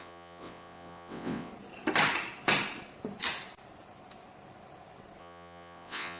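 Magnetic rings and 17 mm steel balls clicking together as pieces are snapped into place on a magnetic ball-and-rod structure: a few faint ticks, then three sharper metallic clacks with a short ring about one and a half to three seconds in, and a quick double click near the end.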